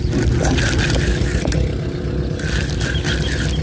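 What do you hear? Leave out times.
Spinning rod and reel being handled and wound in on a biting fish.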